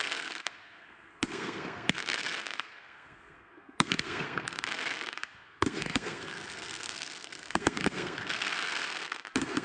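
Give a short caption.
Pyro Diablo 'Heroes' 500-gram, 21-shot firework cake firing shot after shot.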